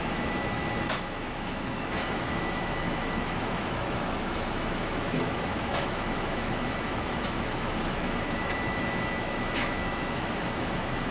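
Steady noise of a commercial kitchen with a gas range burner lit under a saucepan of boiling water, with a faint steady high tone. A metal ladle clinks sharply against the aluminium saucepan five times.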